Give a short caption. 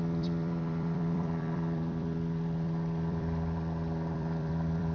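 A motor engine running steadily at constant speed.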